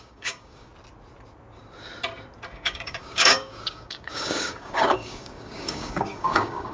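Scraping and rubbing with several sharp knocks and clicks from the pressure-washer trolley's parts being handled, starting about two seconds in.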